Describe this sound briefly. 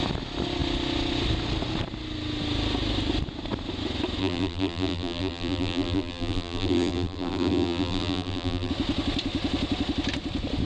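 Motorcycle engine running under way, with wind and road noise over the bike-mounted camera.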